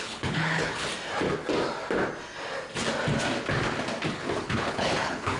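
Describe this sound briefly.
Feet and hands thudding on rubber gym floor tiles in a quick, irregular patter as two people do mountain climber burpees with jumps, in a small, echoing room. Breathing and effort sounds run under it.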